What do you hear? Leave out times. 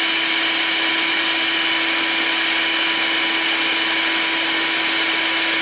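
Electric hand mixer running steadily, its twin beaters whisking chocolate pancake batter in a bowl.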